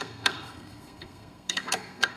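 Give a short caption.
Sharp metal clicks and knocks, irregularly spaced, from a wrench and ball-joint puller working the tie rod end off the steering knuckle.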